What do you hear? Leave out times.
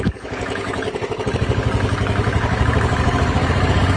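Motorcycle engine running under way, heard from the rider's seat.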